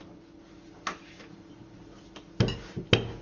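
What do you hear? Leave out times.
Wooden rolling pin knocking against the worktop as baklava dough is rolled out.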